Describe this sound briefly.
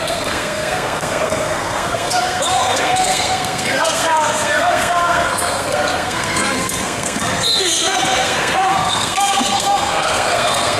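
Basketball being dribbled and bounced on a hardwood gym floor, with high squeaks from sneakers and voices calling out, all echoing in a large hall.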